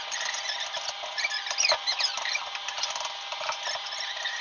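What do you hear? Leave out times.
Kitchen clatter at the counter: many quick light clicks, clinks and scrapes of utensils and crockery.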